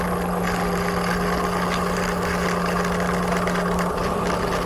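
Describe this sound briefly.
A steady engine-like hum.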